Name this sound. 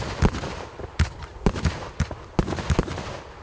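firework cake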